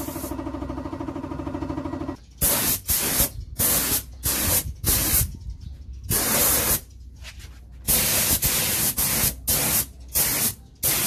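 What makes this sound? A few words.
spray gun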